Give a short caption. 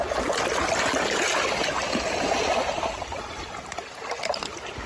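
Water sloshing and splashing in small, irregular bursts as toy cars are moved about in it.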